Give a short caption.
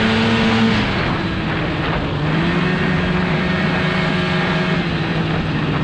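Snowmobile engine running under way as the sled travels along a packed trail, its pitch stepping up and dropping back several times with changes of throttle.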